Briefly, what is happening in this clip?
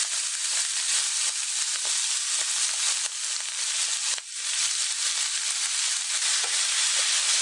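Ground beef frying in hot oil in a saucepan: a few faint ticks.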